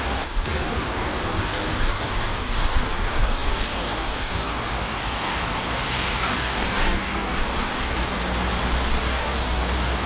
Building Site, Lesi Ukrainky Blvd, Kiev, Ukraine
While in Kiev, we stayed in a 4th floor apartment directly across the street from this building site. It's quite well along now and resembles the hotel building just along the street.
Schoeps CCM4Lg & CCM8Lg M/S in modified Rode blimp directly into a Sound Devices 702 recorder.
Edited in Wave Editor on Mac OSx 10.5
11 September 2009